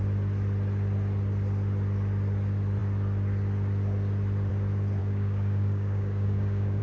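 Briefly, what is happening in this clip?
Steady low electrical hum of aquarium filtration pumps, with a soft even hiss above it.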